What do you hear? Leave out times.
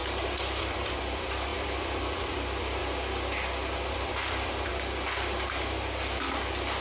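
A steady low hum runs throughout, with a few faint clicks and rustles from electrical cables being pulled and arranged inside a breaker panel.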